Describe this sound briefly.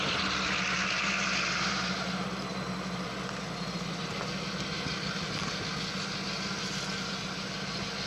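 Steady low hum of an idling engine.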